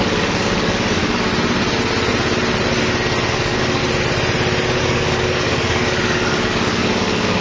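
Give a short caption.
Motor-driven pressure sprayer running steadily while disinfectant is sprayed through the hose wand, a constant drone with hiss and no change in pace.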